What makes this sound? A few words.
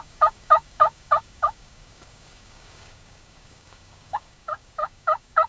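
turkey call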